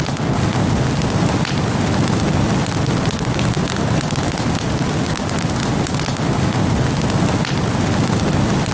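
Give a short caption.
Fire crackling: a steady low rush of flames with frequent, irregular sharp pops and snaps.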